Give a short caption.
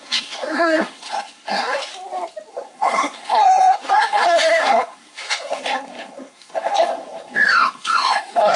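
American Staffordshire terrier puppies whimpering and squealing: a steady run of short, high calls, several sliding down in pitch.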